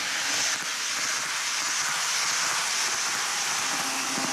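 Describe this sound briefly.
An N gauge model train, the TOMIX Kintetsu 80000 series Hinotori 8-car set, running on plastic track: a steady, hissy rush of wheels and motor.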